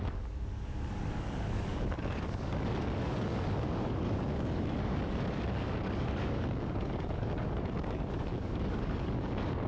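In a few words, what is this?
aircraft engine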